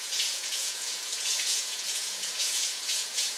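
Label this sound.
water tap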